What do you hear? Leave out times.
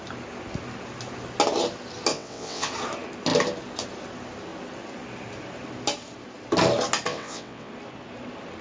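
Metal spatula scraping and knocking against an aluminium kadai as cooked chicken is scooped out into a bowl: scattered scrapes and clinks.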